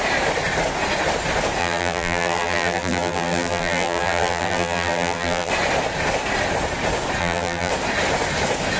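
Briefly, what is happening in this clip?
Passenger coaches of a diesel-hauled express train rushing past at high speed, their wheels running loud and steady on the rails.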